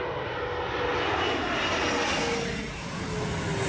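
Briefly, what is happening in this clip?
Mitsubishi CRJ-900 regional jet on final approach passing low overhead, its two rear-mounted GE CF34 turbofans growing steadily louder as it nears.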